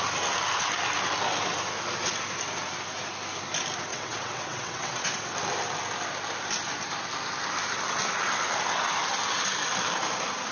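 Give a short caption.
Lionel toy train running on its track loop.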